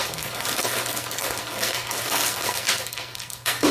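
Shiny foil packet being crumpled and wrenched open by hand: an irregular crinkling crackle, with one much louder crackling burst near the end.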